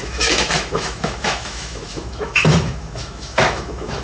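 Kitchen utensils clicking and scraping while spice powders are spooned into the gravy, with two sharper knocks a little past halfway and about a second later.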